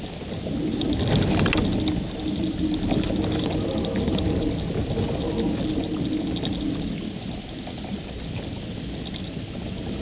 Maribor, Slovenia - one square meter: reed and cable
a dead reed and a heavy, rusted iron cable, both originating on the shore but with ends below the surface of the water. the reed vibrates in the wind like an aeolian harp. recorded with contact microphones. all recordings on this spot were made within a few square meters' radius.